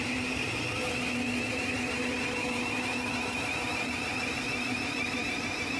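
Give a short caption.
South Western Railway Class 707 electric multiple unit moving along the platform.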